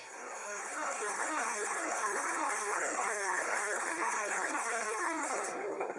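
Racing motorcycle engine revving hard, its pitch climbing and dropping over and over about twice a second. It cuts off shortly before the end.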